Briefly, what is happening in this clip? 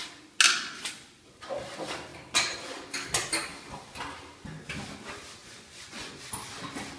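Sheet-metal cabinet panel of a SANYO washing machine being handled and fitted: a run of clanks, knocks and scrapes of metal.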